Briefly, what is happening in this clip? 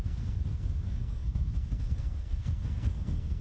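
Wind buffeting the microphone on a moving boat, over the steady drone of the boat's engine and water rushing past the hull in choppy seas.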